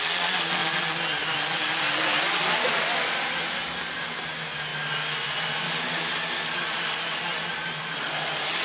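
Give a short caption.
Quadcopter's electric motors and propellers buzzing as it lifts off and flies, the pitch wavering constantly as the throttle changes, over a steady high whine.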